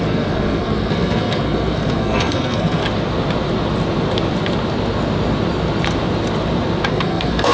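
Light metallic clicks and jingling of a steel timing chain and sprockets as the crankshaft sprocket is worked onto the crank snout, over a steady background hiss. A louder clatter of clinks comes near the end.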